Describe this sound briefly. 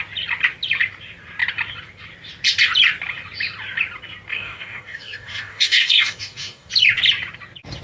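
Budgerigars chirping and chattering in short, quick, high chirps.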